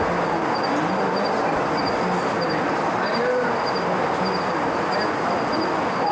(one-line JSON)
{"title": "Azuay, Ecuador - Chauyabamba Night Ambiance", "date": "2015-11-04 20:29:00", "description": "Left my recorder out on the patio one night. this is the best 25min out of about an hour of recording time.", "latitude": "-2.86", "longitude": "-78.91", "altitude": "2415", "timezone": "America/Guayaquil"}